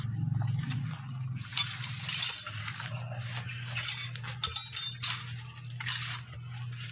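Small metal parts of a clutch slave cylinder clinking as they are handled and set down, in several short clusters about one and a half, four, and six seconds in, over a steady low hum.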